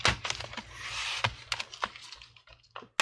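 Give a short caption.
Metal prying tool worked around the seam of a Lenovo Yoga 6 laptop's bottom cover: a string of sharp clicks and snaps as the cover's clips release, with scraping as the cover is worked loose.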